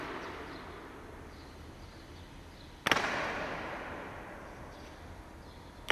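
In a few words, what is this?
boom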